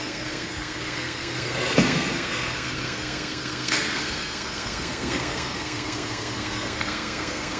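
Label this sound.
car engine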